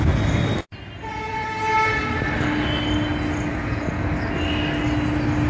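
Outdoor background noise that drops out completely for an instant about a second in. After the dropout a cluster of higher tones comes in briefly, then one steady low tone holds through the rest.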